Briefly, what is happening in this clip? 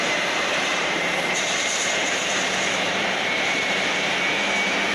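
Jet engine noise from a Korean Air Airbus A330 being pushed back by a tug: a steady rush with a high whine that slowly rises in pitch, as an engine spools up.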